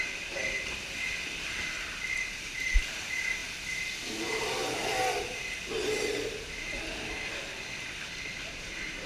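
Steady hiss of water and ride noise inside a dark log flume ride. A faint high chirp repeats about twice a second, with one knock about three seconds in and a few short call-like sounds, likely from the ride's scenery effects, between about four and six seconds in.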